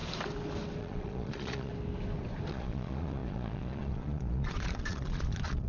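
Steady low wind rumble on the microphone with the sea behind it, and the crinkling of plastic bait bags being handled, thickest about four and a half to five and a half seconds in.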